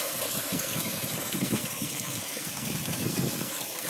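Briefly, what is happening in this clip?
Water gushing from an outlet into a pool: a steady rushing that slowly fades.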